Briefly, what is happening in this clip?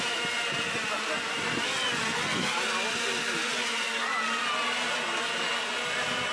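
Radio-controlled hexacopter's electric motors and propellers buzzing steadily while it hovers, the pitch rising and falling a little as the throttle changes.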